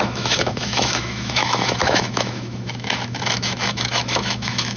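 Scissors trimming around paper: a run of short, crisp snips and paper handling, thickest in the first three seconds and sparser after.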